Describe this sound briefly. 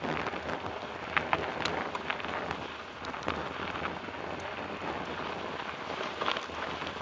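Mountain bike tyres crunching and hissing over a snow-covered dirt road, with scattered sharp clicks and knocks from the bikes going over bumps.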